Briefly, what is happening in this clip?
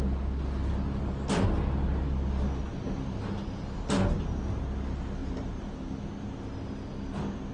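Gondola lift running.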